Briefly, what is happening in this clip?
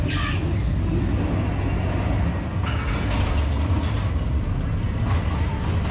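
Reverchon spinning coaster car rolling along its steel track out of the station, a steady low rumble.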